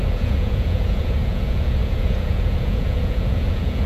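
Steady low rumble of an idling semi-truck diesel engine, heard from inside the cab.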